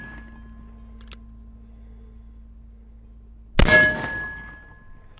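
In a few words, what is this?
revolver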